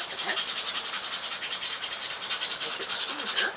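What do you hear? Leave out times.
A household nail file rasping back and forth over the tip of a steel nail in quick, even strokes, sharpening its rough point into an awl tip.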